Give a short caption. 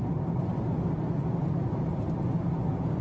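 Steady low hum of a Boeing 767-400's cabin in cruise: jet engines and airflow running evenly, with no change in pitch or level.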